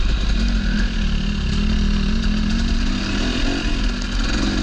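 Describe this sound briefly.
Dirt bike engine running under constantly changing throttle, its pitch rising and falling again and again, with occasional clattering knocks.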